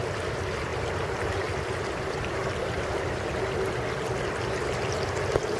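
Shallow stream of water running steadily over a rocky beach.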